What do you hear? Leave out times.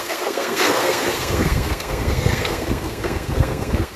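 Gusty wind buffeting the microphone over the wash of sea water against a wooden outrigger fishing boat.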